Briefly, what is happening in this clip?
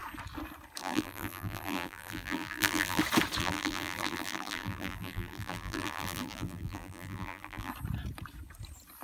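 Hands scooping and sloshing through mud and shallow muddy water in a pit, with irregular splashes and scrapes.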